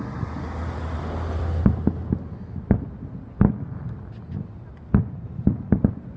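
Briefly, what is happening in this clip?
Aerial fireworks bursting.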